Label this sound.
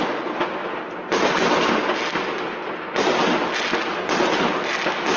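fireworks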